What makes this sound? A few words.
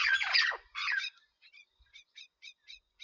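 myna chicks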